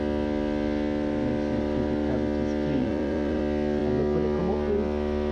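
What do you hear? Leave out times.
A loud steady hum made of several evenly spaced tones.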